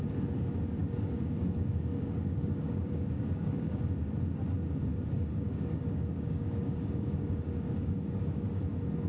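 Steady cabin noise inside an Airbus A320-family airliner on final approach with flaps extended: a deep, even rumble of engines and airflow with a steady hum running through it.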